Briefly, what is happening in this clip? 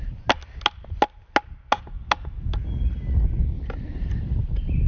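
Wooden baton striking the spine of a belt knife to drive it down through a sweet chestnut section, splitting wood off to a stop cut. Sharp wooden knocks come in several quick runs of three to five blows.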